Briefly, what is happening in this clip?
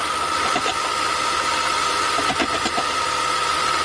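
RC scale construction machines running.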